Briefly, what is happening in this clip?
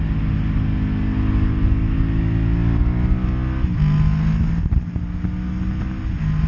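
1992 Yamaha Vmax 1200's V4 engine through Delkevic slip-on exhausts, riding under load: the engine note climbs and drops sharply at each gear change, several times over, with a steadier stretch of cruising in between.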